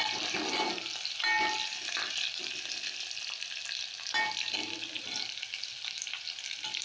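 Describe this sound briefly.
Garlic, curry leaves and mustard and cumin seeds sizzling in hot oil in an aluminium pot.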